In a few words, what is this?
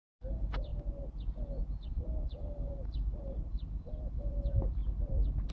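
birds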